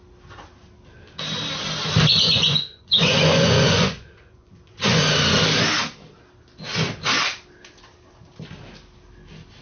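Cordless drill boring a hole into a wall, run in three long bursts and one short one.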